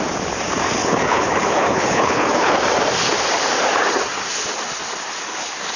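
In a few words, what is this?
snowboard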